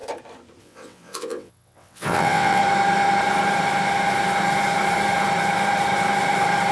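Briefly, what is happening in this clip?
Metal parts knocking and clinking as they are handled on a workbench.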